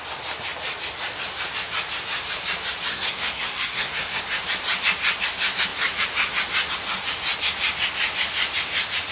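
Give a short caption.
Steam locomotive working hard.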